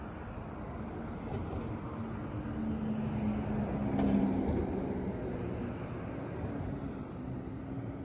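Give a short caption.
City street traffic.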